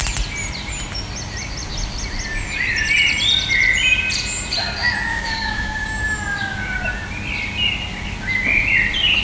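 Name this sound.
bird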